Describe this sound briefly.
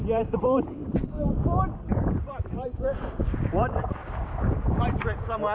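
Indistinct crew voices, on and off, over steady wind buffeting the microphone aboard a sailing catamaran under way.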